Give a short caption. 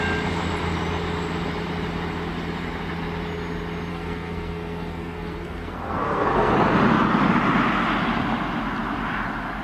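Rocky Mountaineer passenger train's cars rolling past at speed.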